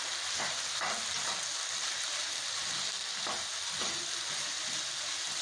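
Chopped vegetables sizzling steadily in oil in a wok while being stirred with a slotted spoon. The spoon scrapes against the pan a few times.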